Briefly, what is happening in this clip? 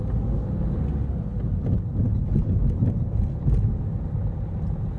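A car pulling away and driving along a wet road.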